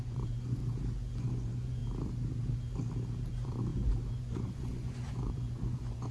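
Domestic cat purring, a faint steady low rumble, while it kneads a soft blanket with its front paws.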